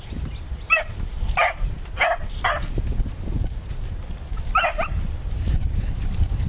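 Young beagle hounds giving short, high barks and yips while working a brush pile: four quick calls, then one more a couple of seconds later.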